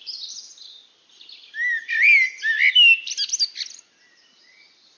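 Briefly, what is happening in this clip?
Birdsong.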